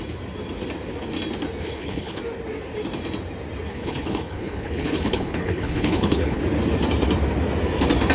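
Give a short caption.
Norfolk Southern freight train approaching and passing.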